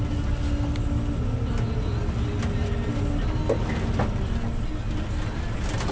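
Inside a moving bus's passenger cabin: a steady low rumble of the engine and road noise, with a steady drone and a few small rattles and clicks.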